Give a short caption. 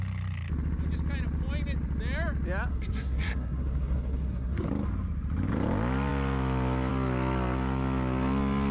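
Can-Am ATV engine under way, its revs rising and falling again and again between steadier stretches as the quad is ridden.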